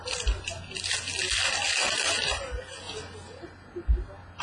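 A fresh pack of trading cards being opened and handled: crinkling and rustling of the pack wrapper and cards sliding against each other, strongest in the first half, with a couple of light taps near the end.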